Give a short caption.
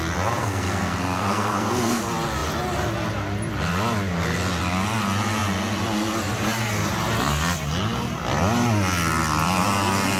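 Motocross bikes racing round a dirt track, their engines revving up and dropping back again and again as they accelerate and shift.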